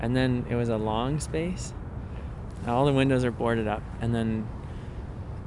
East Village, Calgary, AB, Canada - Punk Bars of the 80s
“This is my Village” explores narratives associated with sites and processes of uneven spatial development in the East Village and environs. The recorded conversations consider the historical and future potential of the site, in relation to the larger development of the East Village in the city.